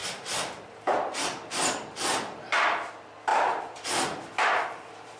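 Cordless drill-driver working at a stubborn last screw in galvanized sheet-metal ductwork: about ten short grating bursts, roughly two a second, that stop near the end.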